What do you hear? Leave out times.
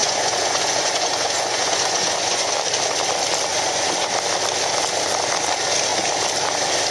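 Kawasaki KLR650 dual-sport motorcycle riding at a steady pace on a gravel road: its single-cylinder engine running evenly, mixed with steady wind and tyre-on-gravel noise.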